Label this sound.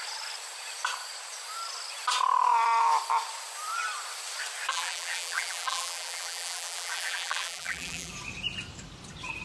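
insects and birds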